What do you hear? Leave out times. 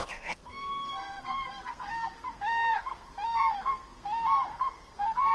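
Animal calls.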